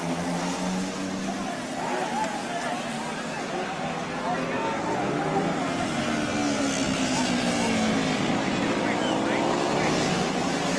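Engines of small 70 cc racing motorcycles going past on the circuit, their notes sliding down and then rising again as they rev through the gears. Around the middle the notes of more than one bike overlap.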